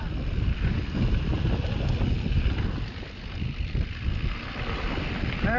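Wind rushing over the microphone of a helmet-mounted camera on a mountain bike riding down a rocky dirt trail, with the crunch and rattle of the tyres and bike over the rough ground throughout.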